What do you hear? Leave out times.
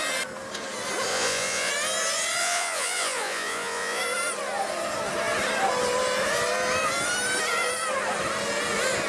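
Several 1/8-scale nitro RC buggies' small two-stroke glow engines running hard around a track. Many overlapping high-pitched engine notes glide up and down as the cars accelerate, brake and pass by.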